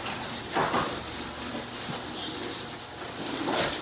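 Plastic wrapping rustling and styrofoam packing scraping as a telescope tube is unwrapped and lifted out of its foam box, with louder rustles about a second in and again near the end.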